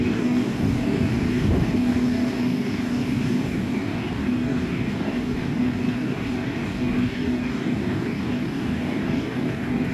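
Steady low rumble of a cooling hall's air handlers moving air, with a constant hum running under it.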